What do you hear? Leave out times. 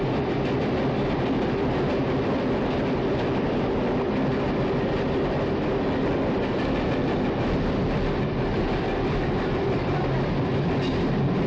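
Running noise inside a Hamburg S-Bahn BR 471 electric multiple unit under way: a steady, loud rumble of wheels and running gear.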